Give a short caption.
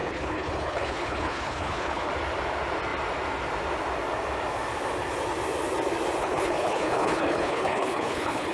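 Freight train hauled by a Cargoserv Taurus electric locomotive passing at speed.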